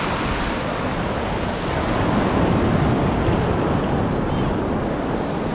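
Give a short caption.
Shallow surf breaking and washing up a sandy beach.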